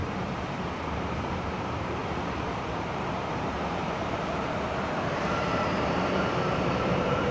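MTR M-Train electric multiple unit running into an underground station behind platform screen doors: a steady rumble that grows louder about five seconds in, with a faint whine coming in as the cars pass.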